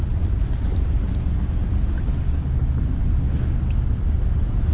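Steady low rumble of wind buffeting the microphone, with a couple of faint clicks about a second in.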